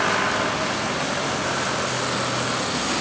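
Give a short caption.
Street traffic: vehicle engines and road noise running steadily.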